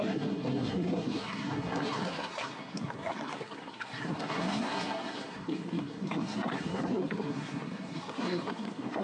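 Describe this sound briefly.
Wind buffeting the microphone over water washing along a moving kayak's hull.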